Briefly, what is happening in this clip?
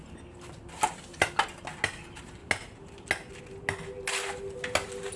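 Irregular clinks and knocks of broken concrete and hollow-block chunks from a tomb niche's sealed front being worked loose by hand and dropped onto the rubble pile.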